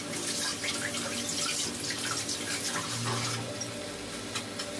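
Dates cooking in olive oil in a pan, the oil sizzling with scattered small pops and crackles that thin out after about two seconds.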